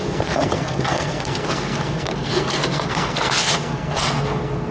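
Cardboard egg-carton sleeves and molded-pulp egg cartons being handled on a steel table: light scrapes, clicks and paper rustling, with a longer rustle about three and a half seconds in.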